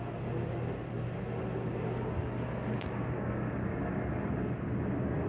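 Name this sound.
ambient hum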